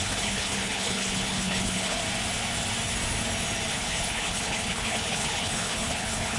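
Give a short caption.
Large band sawmill cutting through a thick timber block: a loud, steady sawing noise from the blade in the wood.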